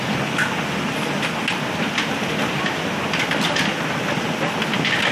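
Heavy rain with hail: a steady hiss of falling rain, broken by irregular sharp clicks of hailstones striking hard surfaces, with a quick cluster of hits near the end.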